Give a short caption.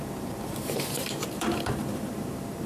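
Light clicks and taps of a steel tape measure being handled and held against a power supply's metal case, in two short clusters.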